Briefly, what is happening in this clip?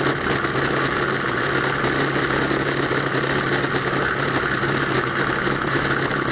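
Pietenpol Air Camper's engine and propeller running steadily in flight, with heavy wind rush over a camera mounted outside under the wing.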